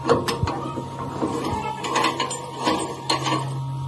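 Metal clicks and scrapes as a metal ring with a handle is fitted and turned on a threaded metal cylinder, in irregular clusters, over a steady low hum.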